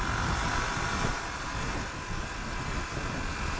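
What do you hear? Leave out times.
Suzuki DR250S single-cylinder four-stroke motorcycle being ridden on the road, its engine running steadily under a dense, unbroken rush of riding noise.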